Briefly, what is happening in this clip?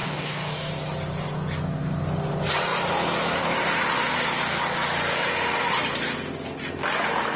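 Först ST6P HD wood chipper, driven by a 37 hp Vanguard V-twin petrol engine, chipping brushwood: the engine runs steadily under load beneath the loud rushing noise of branches being chipped and blown out of the chute.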